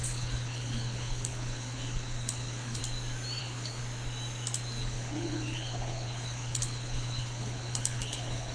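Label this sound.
keyboard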